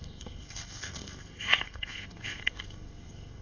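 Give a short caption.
Close handling noise from a metal-stemmed briar pipe being worked by hand over bubble-wrap packing.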